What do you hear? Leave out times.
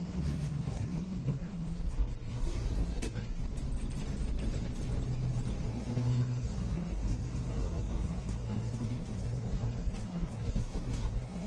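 SOR NB12 city bus heard from inside the passenger cabin while under way: the engine and drivetrain run steadily under a constant rumble, the engine note rising and falling in places.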